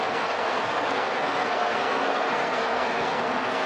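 NASCAR Craftsman Truck Series trucks' V8 engines running at full throttle as a pack races around the short oval: a loud, steady drone.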